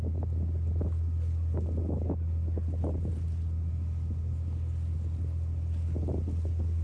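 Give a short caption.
Wind rumbling on the microphone aboard a moving boat.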